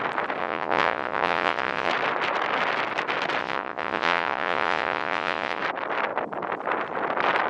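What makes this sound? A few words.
wind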